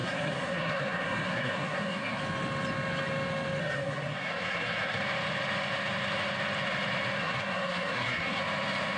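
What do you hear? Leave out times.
John Deere 9370R four-wheel-drive tractor pulling a 24-row John Deere 1775NT corn planter at work, running steadily with a constant high whine over the engine drone, slowly fading as it moves away.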